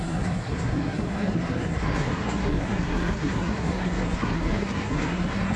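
Steady, loud rumble of a car's tyres on the road and the rush of air while driving through a road tunnel.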